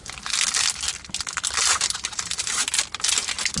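Shiny plastic protein-bar wrapper being opened by hand, crinkling with a run of irregular crackles.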